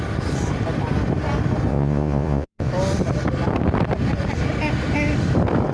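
Wind buffeting the microphone over engine and road noise from a moving motorbike. The sound drops out completely for an instant just under two and a half seconds in.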